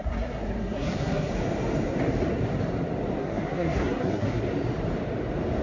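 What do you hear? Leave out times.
R46 subway train pulling into an underground station.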